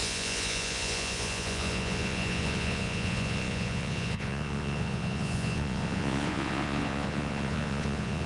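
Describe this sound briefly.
BMW E39 V8 engines idling steadily: first the supercharged 540i.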